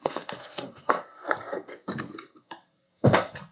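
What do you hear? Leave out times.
A cardboard trading-card box being torn open and its foil packs pulled out and handled: irregular rustling, tearing and crinkling in two stretches, with a short pause between them.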